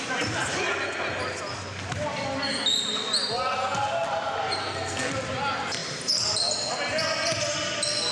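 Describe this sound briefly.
A basketball being dribbled on a gym floor amid players' voices.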